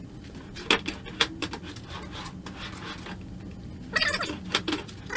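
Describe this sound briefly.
Metallic clicks, knocks and short squeaks of a hand roller seaming tool being worked along the folded edge of a steel sheet, over a steady low hum.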